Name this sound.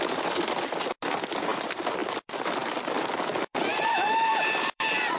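hooves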